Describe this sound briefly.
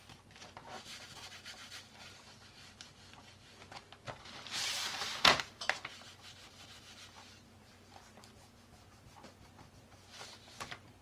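Faber-Castell Gelatos water-soluble crayon rubbed on a paper journal page: irregular scratchy strokes.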